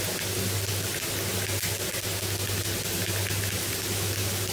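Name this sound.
phone keypad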